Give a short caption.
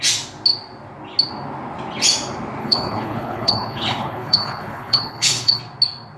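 Male Mantella baroni (Baron's mantella) frogs giving their advertisement calls.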